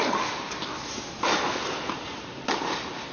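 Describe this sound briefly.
Tennis ball struck during a rally.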